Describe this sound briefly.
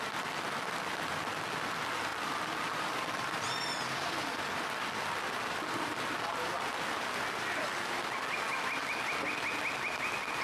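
Steady rain falling on a muddy dirt road and the vegetation around it, an even patter throughout.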